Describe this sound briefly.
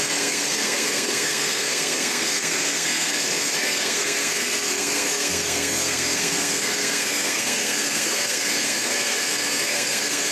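Rock drill on a tunnelling drill rig's boom drilling into the tunnel crown for pipe roofing, with water flushing the hole. It makes a loud, steady din throughout.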